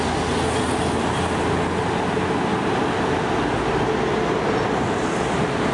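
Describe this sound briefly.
Steady road traffic noise from cars and a bus passing along a city street.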